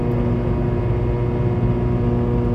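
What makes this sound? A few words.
mains hum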